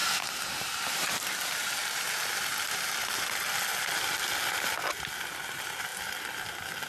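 Steady sizzling hiss from a pot over an open wood fire, with scattered sharp crackles and pops from the burning wood.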